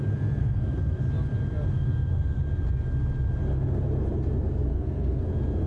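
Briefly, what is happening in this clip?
An ATR 72-600 turboprop's Pratt & Whitney PW127M engine and propeller heard from inside the cabin as the aircraft rolls on the ground.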